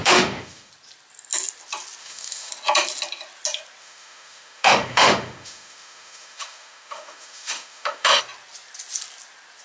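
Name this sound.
screwdriver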